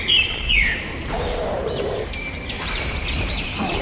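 A bird chirping over steady background noise: a few sharp notes near the start, then from about two seconds in an even series of short arched chirps, about three a second.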